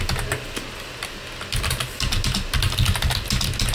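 Typing on a computer keyboard: runs of quick key clicks, a pause of about a second, then fast steady typing from near two seconds in.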